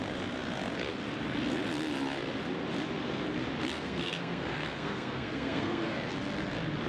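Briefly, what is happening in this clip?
Motocross bikes riding a dirt supercross track, their engines revving up and down with the throttle, several bikes at once, with the pitch rising and falling.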